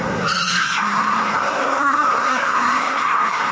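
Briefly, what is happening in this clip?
Nissan R32 Skyline driven hard around an autocross course.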